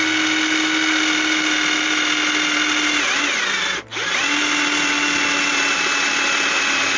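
Counterfeit Bosch GSR 18-2-LI Plus cordless drill-driver running with a 5 mm twist bit boring into a steel square tube, its motor giving a steady whine. A little past halfway the whine sags and stops for about half a second, then starts again and runs on.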